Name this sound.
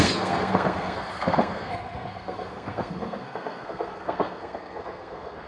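level crossing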